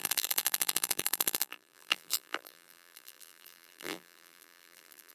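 Ball-pein hammer rapidly striking a MIG weld bead on a steel plate resting on a bench vise's anvil, about a dozen sharp metallic blows a second, planishing the weld to test how hard it is. The hammering stops under two seconds in, followed by a few light metal clinks and a dull knock.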